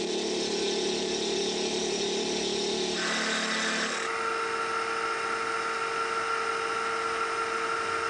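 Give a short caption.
Vertical milling machine running.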